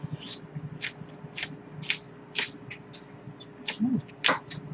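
Crisp, crunchy chewing of raw leafy greens, a crunch about twice a second. A brief low hum comes about four seconds in.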